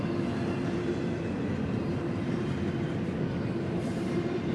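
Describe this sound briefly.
Double-stack container train's well cars rolling steadily past, the continuous rumble of steel wheels on rail, with a few brief high squeaks from the wheels.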